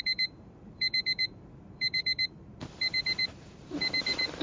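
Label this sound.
alarm clock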